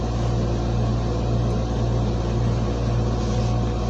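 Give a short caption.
Window air conditioner running: a steady low hum with fan noise.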